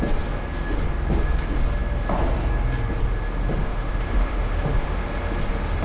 Karel du Jardinstraat, Amsterdam, Nederland - Trap portiek/ Porch stairs
(description in English below)
Een beetje spelen met geluid maakt de omgeving een stuk spannender. Zoek de plekjes op met een bijzondere akoestiek, zoals deze portiek. Om bij de woningen te komen moet je eerst de trap omhoog. De ruimte vraagt erom om even te fluiten of een oehoe geroep te maken.
Playing with sound makes the environment a lot more exciting. Find the spots with a special acoustic, like this porch. To reach the house you have to walk up the stairs. The space begs to make a whistle or an echo-sound.
Amsterdam, The Netherlands, October 2013